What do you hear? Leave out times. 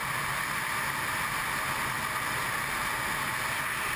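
Freefall wind rushing steadily over a microphone.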